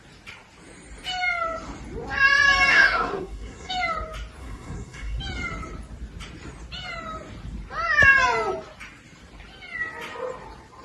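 Egyptian Mau cats meowing repeatedly: about ten separate calls, most falling in pitch, with two longer, louder meows about two and a half seconds in and again near eight and a half seconds in.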